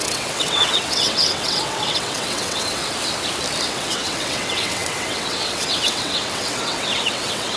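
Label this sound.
bird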